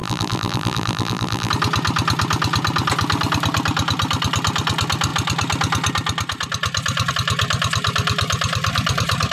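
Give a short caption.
Single-cylinder Kubota RD 85 diesel engine of a Quick two-wheel hand tractor running steadily, with a fast, even firing beat, as it pulls a moldboard plow through dry paddy soil.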